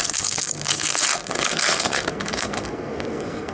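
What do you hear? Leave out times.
A foil baseball card pack being torn open and crinkled.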